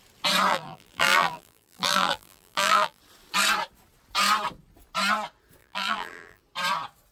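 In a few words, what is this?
goose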